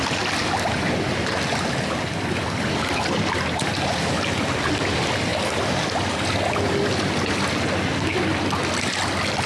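Sea water lapping and sloshing against a pier: a steady watery wash with small scattered clicks and splashes.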